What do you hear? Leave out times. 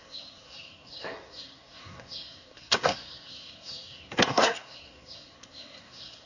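Small clicks of a screwdriver turning out a Torx T30 screw from the door-pull recess of a car door trim panel.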